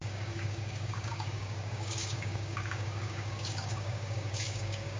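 Water boiling in an aluminium pot of rice with bay leaves and whole spices, bubbling with scattered pops and small splashes over a steady low hum; the rice is being parboiled.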